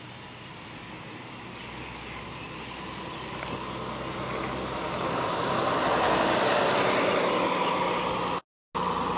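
A bus engine running as the bus drives past, growing louder as it approaches and loudest as it goes by, then easing as it pulls away. The sound drops out for a moment near the end.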